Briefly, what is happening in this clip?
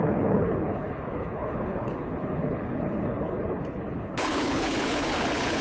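Lockheed Martin F-35B Lightning II's Pratt & Whitney F135 jet engine, a distant, muffled rumble as the jet flies across.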